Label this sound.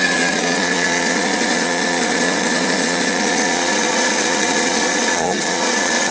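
chainsaw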